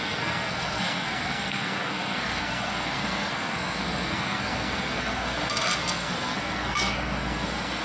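Steady background hiss, broken by a few light clicks about five and a half seconds in and one sharp, ringing metallic clink a second later from a stainless-steel watermelon slicer tube.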